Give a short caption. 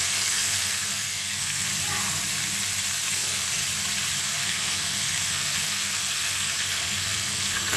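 Pieces of tilapia frying in hot oil in an aluminium wok.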